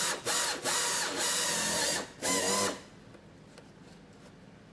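Power drill running while re-drilling a hole through a rebuilt plastic bumper tab. It gives a steady run of about two seconds with a wavering pitch, then one short burst, and stops about three seconds in.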